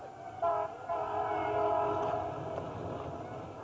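A long horn blast, a chord of several steady notes held for a couple of seconds and then fading, over a low vehicle rumble.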